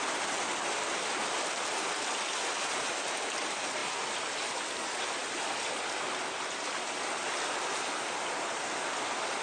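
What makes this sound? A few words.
surf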